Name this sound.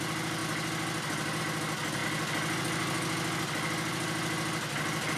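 motorcycle engine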